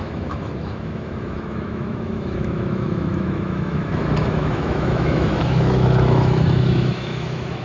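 Motor vehicle engine hum mixed with outdoor traffic noise, building to a peak about five and a half to six and a half seconds in and dropping off suddenly.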